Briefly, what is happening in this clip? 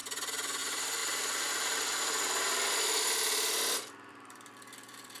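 Wood lathe running with a turning tool cutting a spinning pepper mill blank between centers.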